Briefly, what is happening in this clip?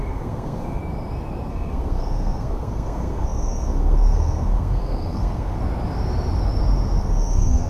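High-pitched chirping.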